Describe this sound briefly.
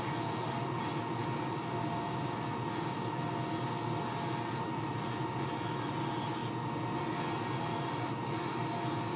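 Wood lathe spinning a laser-cut segmented wood pen blank, hardened with CA glue, at about 2,600 RPM while a skew chisel shaves it down. A steady cutting hiss runs under a constant high whine.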